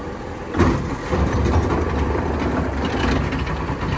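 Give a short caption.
McNeilus ZR automated side-loader garbage truck running on its route, its engine rumbling steadily under repeated sharp hisses and bangs typical of air brakes and the loading arm.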